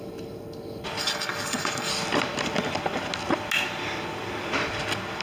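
Hand tools clicking and clinking on metal as a socket wrench is worked on the bolts. The clicks come irregularly from about a second in, with one sharper click a little past halfway.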